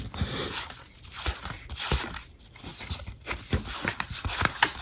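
Paper trading cards being flipped through by hand, card sliding over card in faint, irregular scrapes and light ticks.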